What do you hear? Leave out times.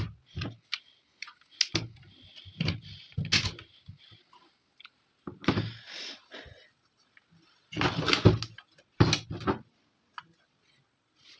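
Rifle cartridges being pushed one by one into an AKM magazine: many metallic clicks with short rattles of the rounds and magazine, in uneven bursts.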